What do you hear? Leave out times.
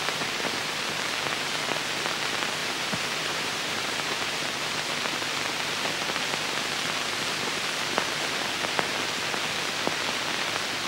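Steady hiss with scattered faint clicks and pops and a faint low hum: the background noise of an old film soundtrack.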